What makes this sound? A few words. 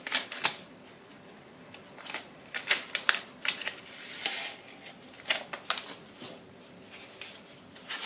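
yeast sachet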